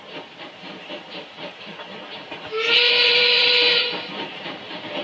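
A steam locomotive whistle sounds once, a little under three seconds in, holding one steady pitch for about a second and a half. Under it runs the steady, rhythmic running noise of an OO gauge model steam train on the track.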